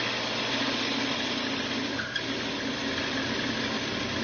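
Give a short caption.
Metal lathe running while a parting tool cuts into a spinning 1-inch precision-ground round bar, parting it off to length.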